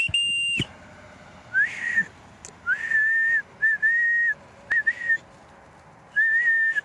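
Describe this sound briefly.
Whistle signals.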